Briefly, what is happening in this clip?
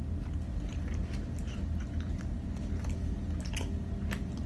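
A person chewing a bite of a Milky Way bar (soft chocolate, nougat and caramel): faint, scattered mouth clicks over a low steady hum.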